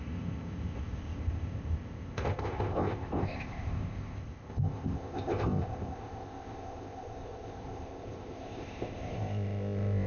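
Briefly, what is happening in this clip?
Hoover Dynamic Next front-loading washing machine in the main wash, the drum tumbling the wet load.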